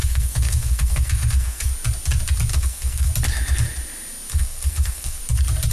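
Fast typing on a computer keyboard, a dense run of keystrokes with a brief pause about two-thirds of the way through.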